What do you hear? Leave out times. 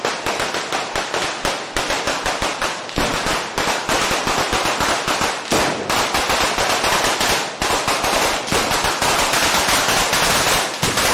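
Fireworks going off in a rapid, almost unbroken rattle of firecracker bangs and crackling while they throw showers of sparks. A few momentary lulls break it.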